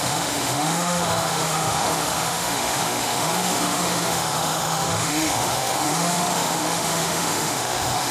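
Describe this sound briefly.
Chainsaw engine running hard while cutting wood.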